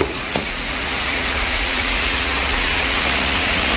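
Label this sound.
car door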